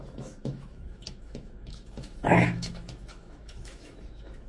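Hand-eating sounds: fingers mashing rice and curry on steel plates, with soft clicks and chewing. About halfway through comes one short, loud vocal sound, a grunt or a bark.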